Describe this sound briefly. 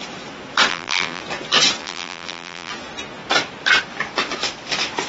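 Tarot cards being shuffled by hand: faint, irregular soft card slaps and rustles, about a dozen short sounds spread through the stretch.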